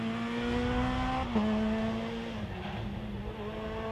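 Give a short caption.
Rally cars on a tarmac special stage passing one after another. The engines rev hard, and the pitch climbs through quick gear changes and drops on lifts into corners.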